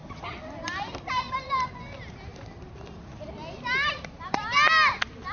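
Girls shouting and calling out during a field game: a few short high-pitched calls about half a second in, then louder calls with rising and falling pitch around three and a half to four and a half seconds in.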